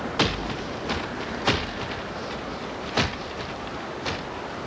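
Hurricane storm sound: a steady rush of wind and rain, broken by sharp bangs about once a second or so.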